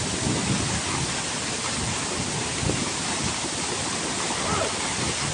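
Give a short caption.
A strong waterfall pouring over rock into a pool: a steady, unbroken rush of falling water.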